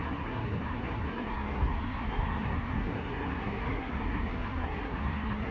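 Steady outdoor background noise: an even rumbling hiss with no distinct events.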